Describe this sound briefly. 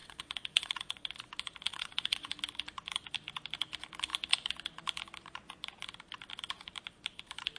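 Steady, fast typing on a KBDFans D60 HHKB-layout 60% mechanical keyboard with C3 Equalz Tangerine linear switches, an FR4 plate and GMK Laser keycaps.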